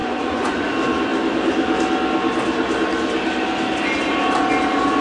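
A Lionel model diesel locomotive running with its onboard engine sounds, a steady rumble with several held tones that grows gradually louder as it approaches. A few faint clicks sound over it.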